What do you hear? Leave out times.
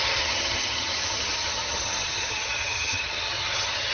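Electric miter saw running with its blade cutting through a 2x4 wood stud.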